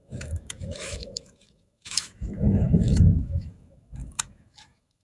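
Scissors snipping kangkong (water spinach) stems: a string of sharp snips, about half a dozen, among the rustle of leaves and stems being gathered by hand.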